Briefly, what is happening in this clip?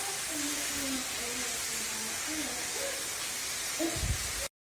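A steady hiss.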